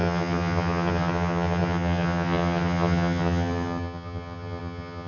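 A tank's diesel engine running loudly with a deep rumble, easing down to a lower, steady run about three and a half seconds in.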